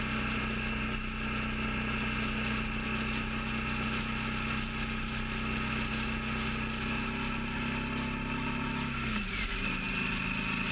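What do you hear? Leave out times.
Motorcycle engine running steadily at freeway speed over wind and road noise.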